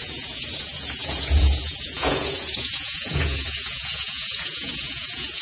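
Flour-dusted flounder fillets frying in hot oil in a frying pan: a steady sizzling hiss with fine crackles.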